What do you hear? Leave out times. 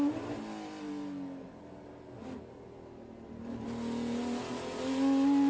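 Ferrari 250 GTO's V12 engine heard from inside the cockpit, revving up and pulling hard at full throttle several times.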